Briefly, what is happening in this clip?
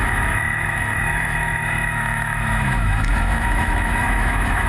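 Motorcycle engine running under load on a climb, its revs rising and falling repeatedly, with wind rush over the microphone.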